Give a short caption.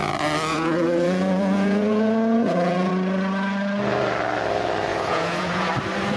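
A Toyota Yaris GR Rally1 hybrid rally car's 1.6-litre turbocharged four-cylinder engine is worked hard on a tarmac road. Its note climbs in pitch and drops back several times at gear changes as it accelerates past.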